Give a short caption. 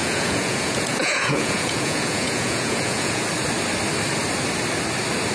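Steady rushing of water pouring through a weir's sluice gates, heard as an even hiss.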